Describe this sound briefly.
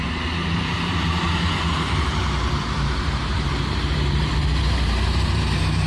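Diesel multiple unit (Siemens Desiro Classic type) passing close by on the station track. Its underfloor diesel engine drones low.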